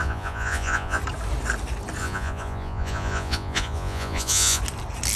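Metal hand tools being handled in the engine bay: scattered small clicks and light metallic rattles, with a couple of louder short scrapes about four and a half seconds in.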